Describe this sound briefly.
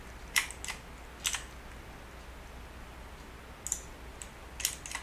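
Computer keyboard keys pressed one at a time, about eight separate clicks spaced irregularly, over a faint steady low hum.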